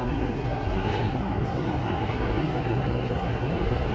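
Tokyo Metro Marunouchi Line subway train running along the track: a steady rumble of wheels and running gear with a faint steady hum.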